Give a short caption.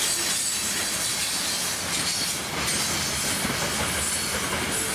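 Loaded covered hopper cars of a heavy potash train rolling past close by: a loud, steady rush of steel wheels on rail with a fast, continuous clatter of wheels over the track.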